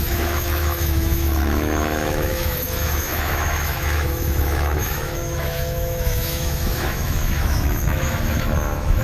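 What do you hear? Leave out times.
HobbyKing HK-600 electric RC helicopter on a 6-cell pack flying overhead: the main rotor whooshes and the motor whines steadily. The pitch shifts up and down as it manoeuvres.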